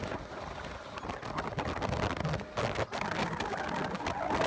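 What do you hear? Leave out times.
ZBA automatic plastic film folding machine running, its rollers turning as plastic film feeds through: a dense, uneven mechanical noise with many small knocks and clicks.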